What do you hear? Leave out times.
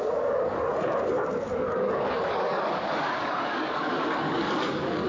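A Belgian Air Force F-16 fighter's jet engine, a loud, steady rush of jet noise as the jet banks through a display turn overhead.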